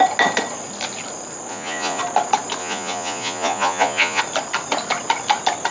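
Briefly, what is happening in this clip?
Wire whisk beating eggs in a glass bowl.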